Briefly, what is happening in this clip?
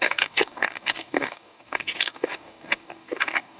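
Close-up mouth sounds of a person chewing and biting chicken and Maggi noodles: many irregular wet clicks and crunches, with a faint steady hum underneath.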